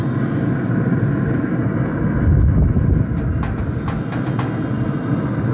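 Wind buffeting an unshielded microphone: a steady low rumble with a stronger gust about two and a half seconds in, and a few faint ticks near the middle.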